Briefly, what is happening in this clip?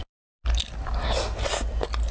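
Metal spoon scraping and clicking against the inside of a small metal tin as stiff food is dug out, which she finds hard to scoop. The sound is loud and ear-grating.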